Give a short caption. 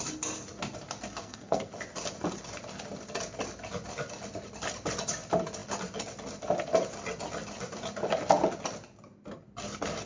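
Wire whisk beating eggs and sugar in a stainless steel bowl: rapid clicking and scraping of the wires against the metal.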